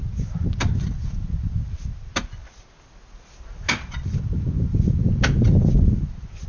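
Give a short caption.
Pick strikes on hard earth and stone at the bottom of a hand-dug well shaft.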